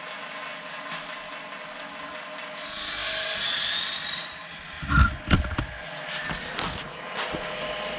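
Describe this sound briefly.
Woodland Mills bandsaw blade sharpener running: a steady motor hum.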